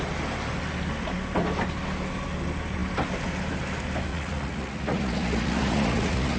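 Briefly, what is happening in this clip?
Small fishing boat's outboard motor running underway, a steady hum.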